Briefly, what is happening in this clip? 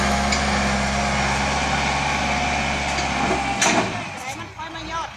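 Kubota compact tractor's diesel engine running steadily under load as its front blade pushes and levels loose soil.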